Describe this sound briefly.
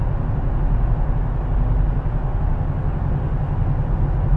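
Dodge Challenger widebody's V8 engine droning at highway cruise with steady tyre and road rumble, heard from inside the cabin.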